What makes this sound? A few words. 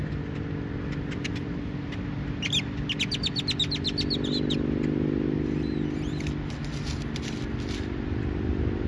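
bird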